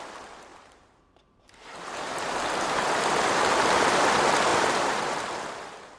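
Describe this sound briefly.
A large crowd applauding in a dense, unbroken clatter of clapping.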